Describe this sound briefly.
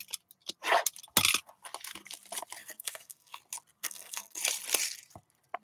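Hands handling and opening small trading-card boxes: scattered taps and knocks of cardboard and plastic packaging, with a few longer stretches of rustling and scraping.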